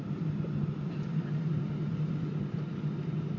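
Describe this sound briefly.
Inside the cabin of a Boeing 777-200 taxiing after landing: a steady low hum from its Rolls-Royce Trent engines at idle.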